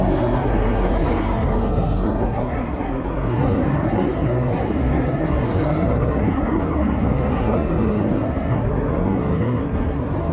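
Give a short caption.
Highway traffic: trucks and other vehicles driving past, a steady mix of engine and road noise that swells a little as vehicles go by.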